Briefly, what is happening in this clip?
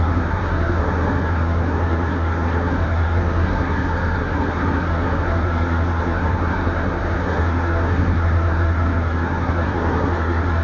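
Light aircraft engine and propeller running steadily at constant power: a loud, even drone with a strong low hum and no change in pitch or loudness.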